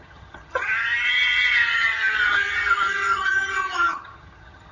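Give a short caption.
Domestic cat meowing.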